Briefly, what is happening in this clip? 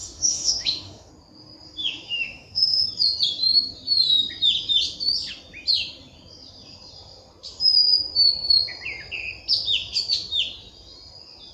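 Songbirds singing.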